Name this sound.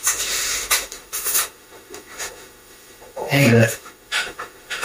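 marker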